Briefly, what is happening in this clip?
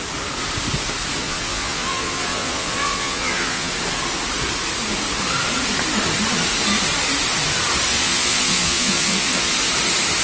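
A steady rushing hiss, with the faint murmur of crowd voices under it.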